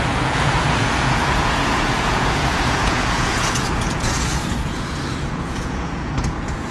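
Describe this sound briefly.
Steady hum of city road traffic from the road below, heard from a high-rise balcony.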